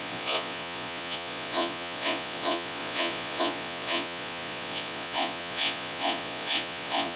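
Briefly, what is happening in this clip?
Relays inside 433 MHz radio-controlled mains sockets clicking as they switch on and off.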